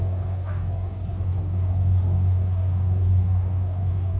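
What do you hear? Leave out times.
Insects trilling steadily in a high pitch over a steady low rumble.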